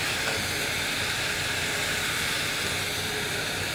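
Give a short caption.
Steady machinery noise of a ship's engineering space: an even hiss with a faint low hum and no distinct events.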